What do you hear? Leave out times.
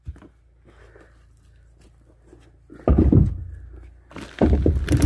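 Axe work on split pine firewood at a chopping stump.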